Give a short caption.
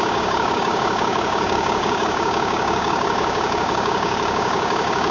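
Electric auxiliary A/C condenser fans of a Mercedes E 320 CDI (W210) whirring over the idling diesel engine.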